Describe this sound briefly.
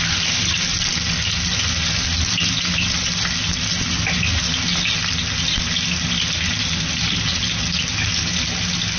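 Chopped onion, garlic and fenugreek seeds sizzling in hot oil in a pan, with scattered crackles.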